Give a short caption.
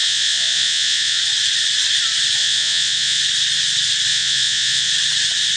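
Steady chorus of insects, a continuous high-pitched drone that holds unchanged throughout.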